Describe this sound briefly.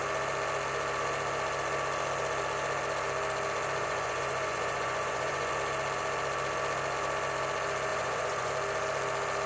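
8mm cine projector running steadily, a constant mechanical hum with a few fixed tones.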